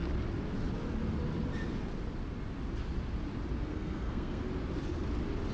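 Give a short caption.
Steady low rumble of street traffic and road noise heard from a moving bicycle, with a few brief light clicks.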